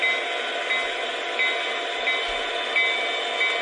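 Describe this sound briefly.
Lionel Legacy SD70ACE O-gauge model diesel locomotive running along its track, its onboard sound system playing a steady diesel engine sound.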